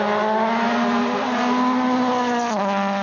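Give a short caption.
World Rally Car's turbocharged 1.6-litre four-cylinder engine running at high revs as the car comes past.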